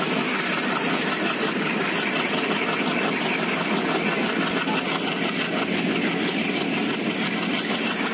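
Diesel locomotive working hard under power, heard from a coach of the train it is hauling. A steady, loud mix of engine noise and the train's running noise, with its heavy black exhaust showing the engine under full load.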